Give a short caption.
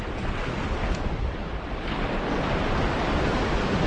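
Surf washing onto a sandy beach.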